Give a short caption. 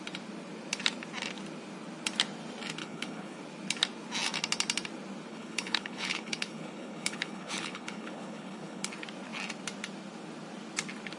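Hot glue gun being worked over a vinyl Bible cover: scattered sharp clicks and taps.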